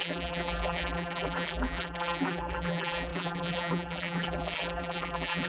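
A litter of young American bully puppies chewing and smacking on raw chicken pieces, a busy irregular run of small clicks and smacks.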